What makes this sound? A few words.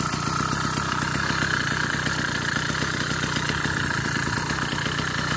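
bicycle engine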